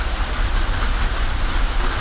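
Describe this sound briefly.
Steady rain falling on a tin roof: a dense, even patter with individual drops ticking out sharply here and there.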